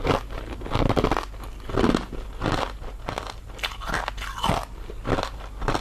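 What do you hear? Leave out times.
Hollow ice being bitten and chewed close to a clip-on microphone: a dense, irregular run of sharp crunches.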